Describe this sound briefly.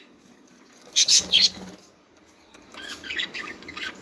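Several budgerigars chattering, with short squawks and chirps in quick, irregular bursts.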